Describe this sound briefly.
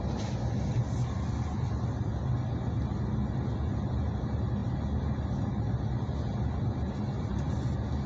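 Passenger train running, heard from inside the carriage.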